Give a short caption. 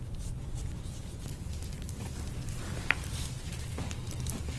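A soft-tissue scraping tool drawn over the skin of the neck and upper back in repeated faint strokes over a low room hum.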